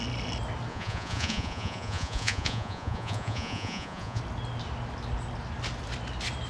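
Backyard ambience: a steady low hum under short, high chirping calls that recur every second or two, with a few faint clicks.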